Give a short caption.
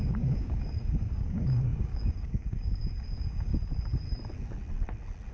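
Mountain bike riding along a dirt forest singletrack: tyres rolling over the packed dirt with the bike rattling and clicking over roots and stones, and wind buffeting the microphone.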